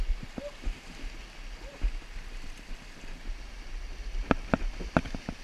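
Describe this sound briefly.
Fast-flowing floodwater rushing past a fallen tree, with a steady low rumble.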